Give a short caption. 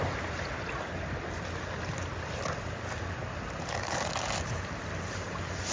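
Fillet knife slicing and scraping through raw coho salmon flesh, with wet handling of the fillets on a mat, in short irregular strokes.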